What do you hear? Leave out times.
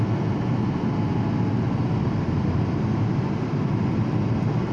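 Steady low rumble of a running engine or heavy machinery, even in level throughout, with a faint steady whine above it.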